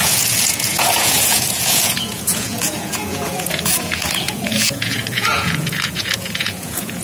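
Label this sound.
rustling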